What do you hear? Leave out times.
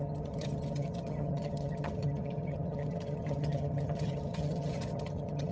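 Quail chicks pecking at crumbled feed in a metal tray, making light, irregular ticks, over a steady hum of several fixed tones.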